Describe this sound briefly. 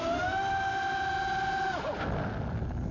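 FPV racing quadcopter's brushless motors and propellers whining in flight, the pitch constantly rising and falling with the throttle.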